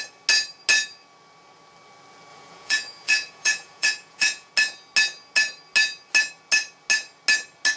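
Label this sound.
hammer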